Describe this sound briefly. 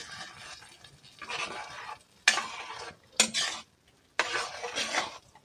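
A spoon scraping and clinking against a pot in quick, irregular strokes, stirring egg into cooked izote flowers.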